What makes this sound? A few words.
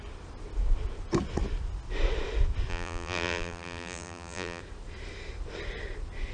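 breathing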